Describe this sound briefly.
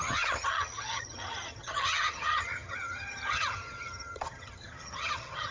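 Parrots squawking as they fly past: several scattered calls.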